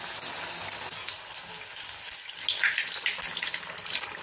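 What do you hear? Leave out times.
Batter-coated green chilli (mirchi bajji) deep-frying in hot oil in a steel kadai, sizzling and crackling.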